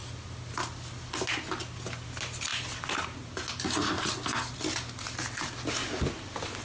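Cardboard packaging being handled: quiet, scattered taps, scrapes and rustles as a laptop's power adapter and coiled charging cable are lifted out of the box's paper insert, with a louder knock at the very start.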